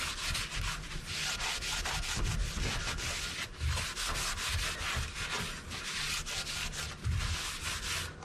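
Terry cloth rag rubbed briskly over a chrome car bumper, buffing off metal-polish residue: a quick, steady run of wiping strokes that stops about a second before the end.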